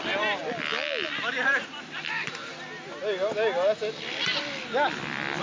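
Distant voices of soccer players and spectators calling out across an open field, with a single sharp knock about four and a half seconds in.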